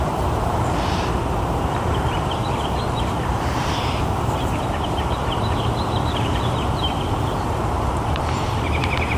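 Steady outdoor background noise with small bird chirps scattered through it, and a quick trill of rapid repeated notes near the end.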